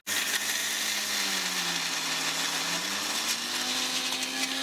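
Electric mixer grinder with a steel jar running steadily, coarsely grinding soaked lentils, rice and dried red chillies into batter. It starts abruptly about a quarter second in, and its motor hum wavers in pitch as it works.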